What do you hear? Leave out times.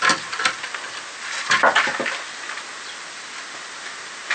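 Irregular knocks and clatter from a long strip being handled and set against a door frame, about a dozen sharp hits, some in quick pairs.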